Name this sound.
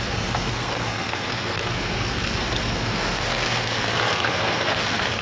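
ambient noise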